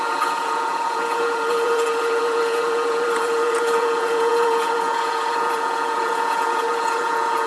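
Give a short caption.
Power Curber slipform curb machine running steadily as it extrudes a concrete curb, a constant whining drone that holds one pitch throughout.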